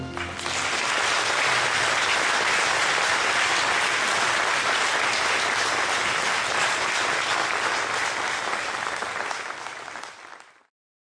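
Audience applauding as the choir's last chord dies away, the clapping steady at first and then fading before the sound cuts off abruptly near the end.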